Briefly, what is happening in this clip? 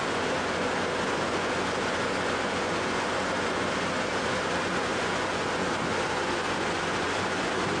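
MARC EMD GP40WH-2 diesel locomotive standing at the platform with its engine running, a steady loud drone.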